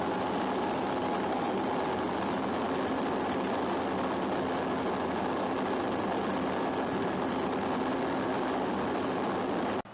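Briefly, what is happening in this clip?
International DT530 8.7-litre inline-six turbo diesel of a digger derrick truck running steadily and loudly.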